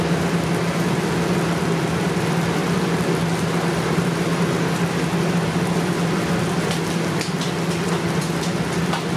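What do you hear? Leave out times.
Diced vegetables and bacon sizzling steadily in a large aluminium stock pot over high heat, sautéing rather than boiling.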